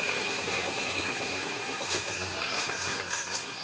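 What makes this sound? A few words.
lathe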